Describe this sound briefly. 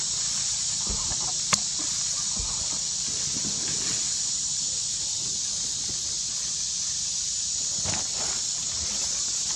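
Steady high-pitched insect drone.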